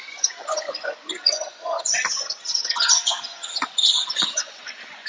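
Basketball game play on an indoor court: a ball bouncing and short high squeaks of shoes on the floor, over a background of voices.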